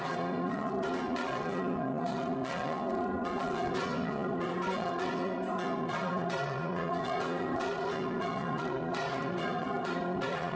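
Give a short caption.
Repique of church bells rung by hand in the tower, their clappers pulled on ropes: rapid, unbroken strikes of several bells over the steady hum of the largest bell.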